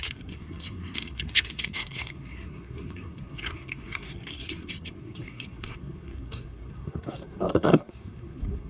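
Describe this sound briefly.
Close-up eating sounds of a chocolate-swirled ice cream cone: irregular bites and chewing, with the paper cone wrapper rustling now and then.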